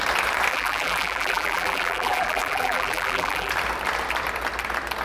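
Audience applauding, fading near the end.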